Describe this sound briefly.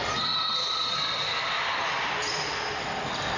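Basketball game sounds echoing in a large gym: a ball bouncing on the hardwood floor, sneakers squeaking, and scattered shouts from players and onlookers.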